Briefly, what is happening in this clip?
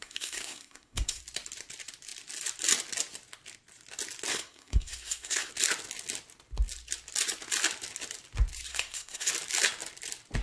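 Trading-card pack wrappers crinkling and rustling as they are handled, in an irregular crackly run.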